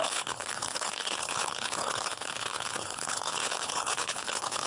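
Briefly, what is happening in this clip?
TNT Glow Saber handheld fireworks sword burning.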